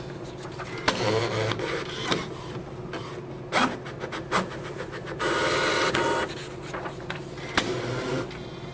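Portable inkjet printer clearing a cancelled print job: a string of clicks and short whirring runs from its paper feed and carriage as it pulls a sheet through. A longer, louder run comes about five and a half seconds in, as the sheet is pushed out.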